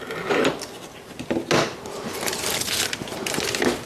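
Double-sided tape being peeled and pressed onto a board, with a crinkling rustle from the tape and its backing and two sharp ticks, one a little before the middle and one near the end.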